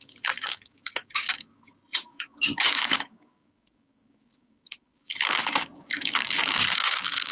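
Crunching bites and chewing of a flaky apple turnover: a few short, crisp crunches in the first three seconds, then a pause, then a longer, louder stretch of crackly crunching and rustling from about five and a half seconds in.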